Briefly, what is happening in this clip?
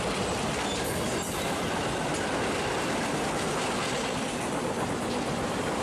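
Loaded freight flatcars rolling steadily past, steel wheels clicking over the rails.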